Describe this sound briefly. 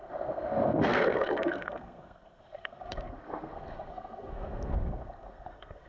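Swimming-pool water sloshing and gurgling, picked up by an action camera under water, in uneven surges of splashing.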